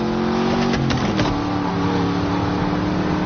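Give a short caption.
Race car engine at speed in a film soundtrack, heard from the open cockpit.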